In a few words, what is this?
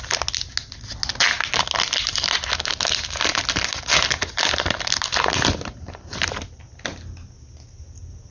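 card pack wrapper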